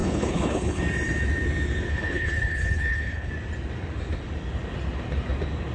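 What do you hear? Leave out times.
Tank cars of an oil train rolling past, a steady rumble of steel wheels on rail.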